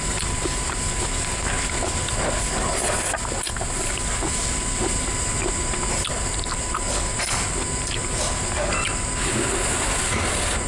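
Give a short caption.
Close-miked eating sounds: a woman chewing and smacking mouthfuls of a shredded green papaya dish, with many short, sharp mouth clicks scattered throughout.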